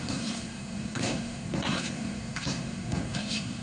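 Tarot cards being dealt face down onto a wooden table: four or five faint taps and flicks, roughly one every second, over a faint steady hum.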